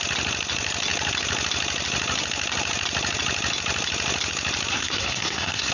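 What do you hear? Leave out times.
Old 16 HP single-cylinder diesel engine running steadily with a fast, even beat, driving a tube-well pump by a flat belt.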